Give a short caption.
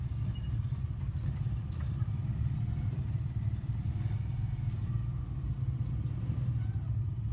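Motorcycle tricycle's engine running steadily, heard from inside the sidecar as a loud, constant low drone with road rumble.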